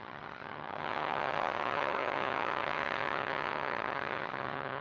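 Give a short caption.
Road traffic passing below.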